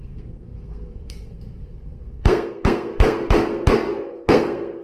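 Six pistol shots fired in quick succession, starting about two and a half seconds in. The last one comes after a slightly longer gap, and each shot rings off the walls of the indoor range.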